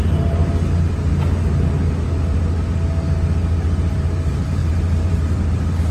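A steady low engine rumble, as of a vehicle idling, with a faint thin tone above it.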